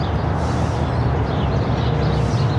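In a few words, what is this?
ambient noise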